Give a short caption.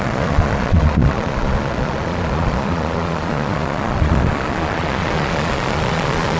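Floodwater rushing across a road, with wind on the microphone and the low hum of vehicles driving through the water.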